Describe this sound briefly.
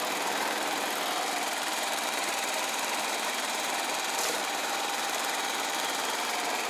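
Small engine of a crawler-tracked pest-control sprayer running steadily at close range as the machine travels on its tracks.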